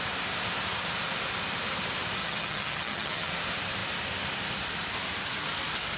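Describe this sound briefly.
Costa wide-belt sanding machine running: a steady, loud rushing noise of its motors, belts and air, with a faint steady hum on top.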